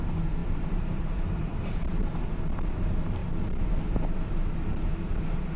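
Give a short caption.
Medium-size intercity bus running along the road: a steady engine drone with road and traffic noise.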